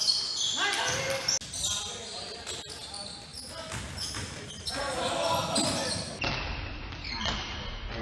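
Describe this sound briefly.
Basketball bouncing on a hardwood gym floor during play, with players' voices and shoe sounds echoing in a large indoor hall.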